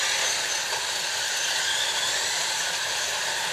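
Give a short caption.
Several Scalextric slot cars racing round a plastic track: a steady whirring of small electric motors and tyres, with faint whines that rise and fall in pitch as the cars speed up and brake for corners.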